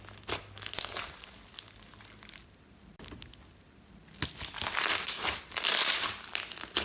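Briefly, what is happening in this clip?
Hands squeezing, pressing and stretching a large lump of glossy slime packed with foam beads, glitter and clay bits: irregular bursts of sticky crackling and popping.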